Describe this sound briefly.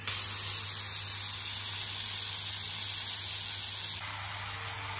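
Water from a bath filler tap rushing steadily into a freestanding bathtub as it fills.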